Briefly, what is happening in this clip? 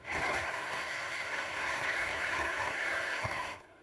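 Cordless reciprocating saw cutting through the sheet metal and tubing of an air-conditioning condenser unit.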